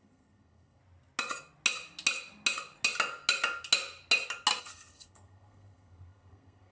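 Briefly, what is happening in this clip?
A metal spoon clinking and scraping against a stainless steel pot while béchamel sauce is scraped out of it. The clatter comes in scattered bursts.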